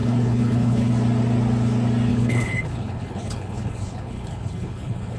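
ZLINE drawer microwave running with a steady low hum, its new magnetron heating normally; the hum stops about two and a half seconds in as the countdown runs out, with a short beep. Another short beep sounds near the end.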